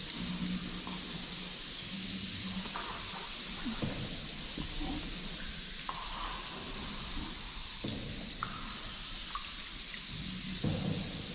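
Steady high-pitched chorus of insects, with occasional soft water splashes and drips.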